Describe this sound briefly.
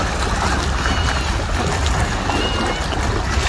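Lakeshore ambience: a steady low wind rumble on the microphone and small waves washing against the shore rocks, with a few short high chirps.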